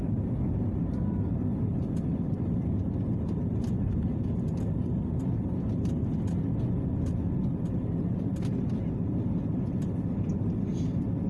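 Steady low drone of an airliner cabin in flight, engine and air noise with no change in pitch, with a few faint ticks over it.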